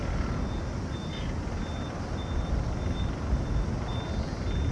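Distant jet engines of a four-engine Boeing 747 rumbling low at the start of its takeoff, growing a little louder near the end. A faint high beep repeats about every two-thirds of a second.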